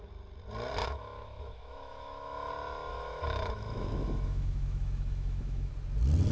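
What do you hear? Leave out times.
Jaguar F-Pace SVR's 5.0-litre supercharged V8 revving through its quad-tip sports exhaust.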